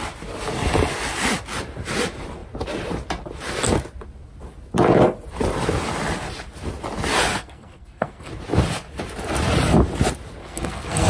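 Fabric rustling and scraping in irregular bursts as a drawstring cord is worked through the casing of a pants waistband with a bodkin, with one louder rustle about four and a half seconds in.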